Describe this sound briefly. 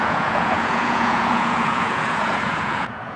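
Jet airliner engines heard from across the airfield.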